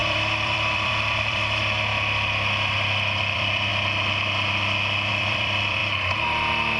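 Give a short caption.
Yamaha MT-09's inline three-cylinder engine running at road speed, heard close from a bike-mounted camera over wind and road noise.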